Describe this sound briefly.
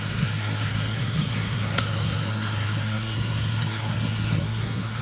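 Engine of a Kubota rice combine harvester running steadily as the machine drives on its crawler tracks, a constant low hum that grows slightly louder.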